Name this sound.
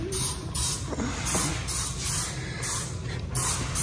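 spray bottle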